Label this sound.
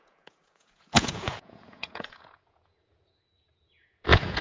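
shotgun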